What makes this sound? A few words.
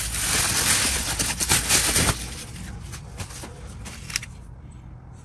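bubble wrap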